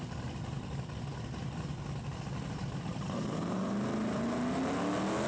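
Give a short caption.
A street drag car's engine revving hard through a tire-spinning burnout.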